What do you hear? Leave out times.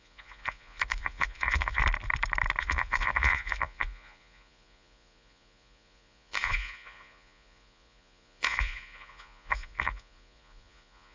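Gunshots.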